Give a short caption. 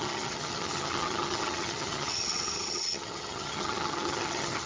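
Metal lathe running and cutting an aluminium die-holder blank: a steady mechanical din of motor, gearing and tool on the work.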